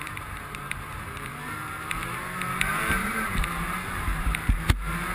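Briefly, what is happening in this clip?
Arctic Cat snowmobile engine heard from on board the sled.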